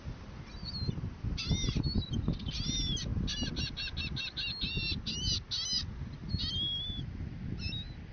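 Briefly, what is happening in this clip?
Gulls calling: a few longer calls.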